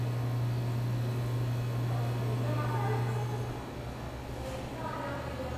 Cra., Medellín, Antioquia, Colombia - Lobby bloque 11, Universidad de Medellín
Descripción
Sonido tónico: Lobby bloque 11
Señal sonora: Maquinas dispensadoras
Grabado por Santiago Londoño Y Felipe San Martín
Antioquia, Región Andina, Colombia